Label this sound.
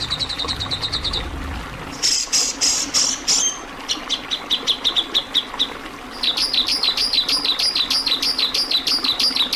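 songbird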